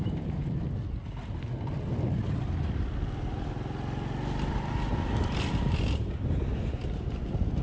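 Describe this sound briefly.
A moving vehicle: a steady low engine and road noise with wind buffeting the microphone.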